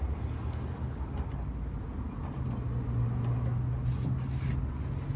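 A motor vehicle engine running nearby, a steady low hum whose pitch steps up about two and a half seconds in, with a few faint clicks over it.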